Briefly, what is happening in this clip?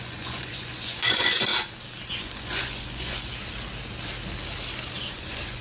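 Silicone spatula stirring and scraping liver pieces around a nonstick frying pan, in runs of quick scrapes.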